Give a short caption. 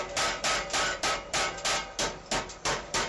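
Homemade junkyard power hammer pounding a red-hot steel bar.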